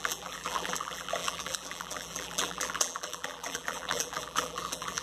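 Wire whisk beating eggs in a stainless steel bowl: a quick, continuous run of light clicks as the whisk wires strike the bowl, stopping right at the end.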